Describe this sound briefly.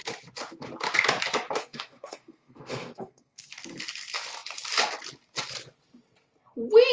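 Trading card packs being opened and the cards handled: irregular bursts of wrapper crinkling and rustling, with short taps of cards against one another.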